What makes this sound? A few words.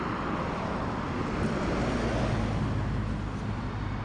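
road traffic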